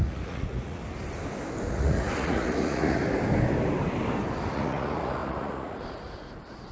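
Surf washing onto the beach, swelling about two seconds in and fading away again, with wind on the microphone.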